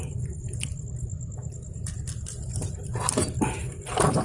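Soft handling noises of a freshly caught fish being held and moved against a plastic tackle box, with a few light knocks near the end, over a low steady hum.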